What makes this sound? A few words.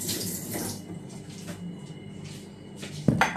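dishes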